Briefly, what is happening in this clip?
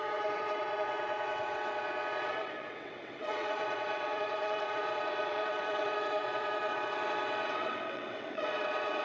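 Lionel Legacy Union Pacific SD70ACe model locomotive's onboard sound system sounding a multi-chime diesel horn in four blasts: long, long, short, long. This is the grade-crossing signal. The model train's running noise sits underneath.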